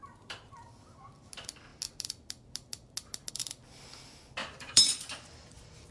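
Small metal hose-end fitting being tightened on steel-braided PTFE hose: a quick, uneven run of about a dozen sharp metal clicks, then one louder metallic clank about five seconds in.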